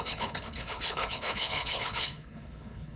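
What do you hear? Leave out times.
Round rat-tail file rasping in quick back-and-forth strokes across a soft metal ring held in a vise, cutting a groove into it. Two long spells of filing.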